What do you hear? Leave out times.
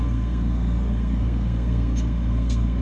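A steady low hum runs throughout.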